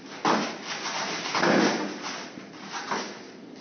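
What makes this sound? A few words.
body fall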